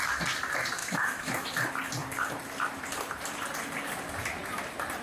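Audience applauding: many hands clapping irregularly, holding at an even level.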